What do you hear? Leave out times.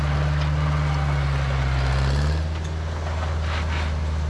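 John Deere 1010 crawler bulldozer's carbureted engine running steadily while pushing dirt and concrete rubble, its note dipping several times as it lugs down under load and recovers, with a few knocks from the rubble. The engine is running poorly, which the owner blames on dirt in the carburetor.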